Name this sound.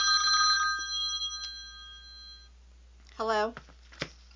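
phone ringtone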